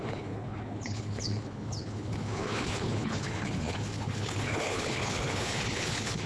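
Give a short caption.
Small dogs playing on grass and dry leaves.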